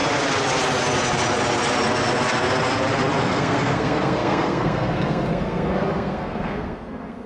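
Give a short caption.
Twin-engine regional jet with rear-mounted turbofans flying low overhead on departure.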